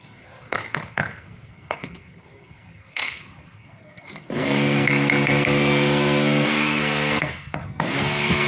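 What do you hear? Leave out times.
Brick hammer tapping clay paving bricks down into a wet mortar bed: irregular light knocks.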